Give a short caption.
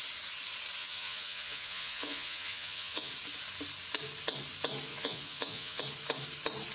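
Chicken stir-frying in a smoking-hot round-bottom wok: a loud steady sizzle, with many quick clacks and scrapes of a metal spatula against the wok as the food is tossed.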